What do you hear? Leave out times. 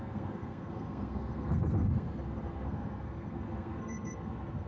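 Steady road and engine noise heard inside a moving car's cabin.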